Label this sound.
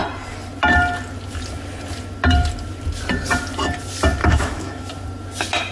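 serving utensils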